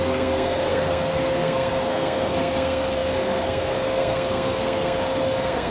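Canister vacuum cleaner running steadily, a constant rushing noise with a steady motor whine that sags slightly lower in pitch near the end.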